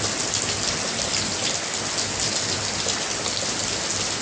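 Steady rain falling: an even hiss with a dense scatter of fine drop ticks.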